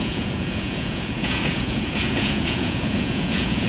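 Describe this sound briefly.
Freight train boxcars rolling steadily past a grade crossing: a continuous heavy rumble of steel wheels on the rails, with fine clicking of wheels over the rail joints and crossing.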